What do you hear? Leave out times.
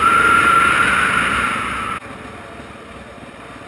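Motorcycle engine on a dirt road, running quietly at low throttle and rising in pitch as it accelerates in three louder stretches.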